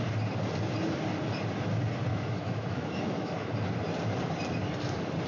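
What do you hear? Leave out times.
Steady low rumble aboard a ferry under way: the ship's engine drone and hull vibration, with faint scattered light clicks and rattles.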